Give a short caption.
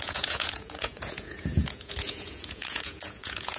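Wrapper of a 2019-20 O-Pee-Chee hockey card pack being torn open and crinkled by hand, in an irregular run of short crackles.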